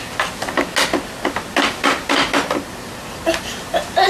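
A quick run of sharp plastic clicks and taps, about ten over two seconds, from a baby's hand on the toy steering panel of a plastic baby walker.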